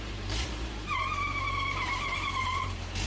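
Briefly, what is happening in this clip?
A dragon swing carnival ride in motion: a steady low machinery hum with whooshing surges as the gondola swings past.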